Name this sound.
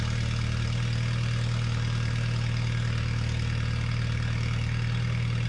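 car exhaust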